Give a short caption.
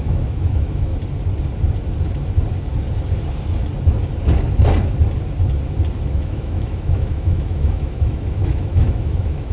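Delivery van driving: a steady low rumble of engine and road noise, with a few brief knocks and rattles.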